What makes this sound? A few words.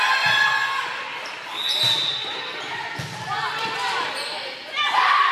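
volleyball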